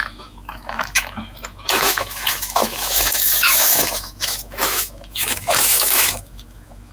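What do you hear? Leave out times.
Crunchy food being bitten and chewed close to a clip-on microphone.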